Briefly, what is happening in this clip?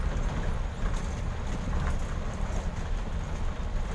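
Engine rumble with road and wind noise inside the driver's cab of a moving bus.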